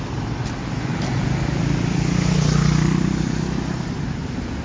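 Road traffic passing along a busy street, with a vehicle's engine hum growing louder about halfway through as it passes close, then fading.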